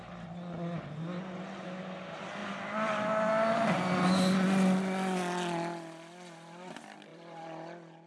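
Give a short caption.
Rally cars at full throttle on a gravel stage, passing one after the other.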